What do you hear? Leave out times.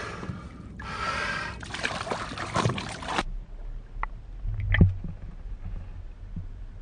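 Several heavy, rasping breaths through a snorkel tube from a diver in cold water, with splashing at the water's surface.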